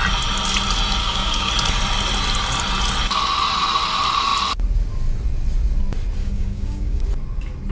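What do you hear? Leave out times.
Water spraying from a handheld shower head onto wet hair and running into a salon wash basin, with steady held tones alongside.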